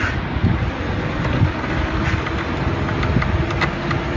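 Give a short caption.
Heavy truck's diesel engine running at low revs, a steady low rumble, as a truck-and-drawbar-trailer rig creeps along, with scattered faint clicks.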